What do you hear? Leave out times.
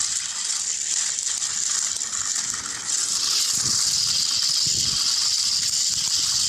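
Small electric motors of battery-powered toy train engines whirring in a steady high hiss as the engines push against each other.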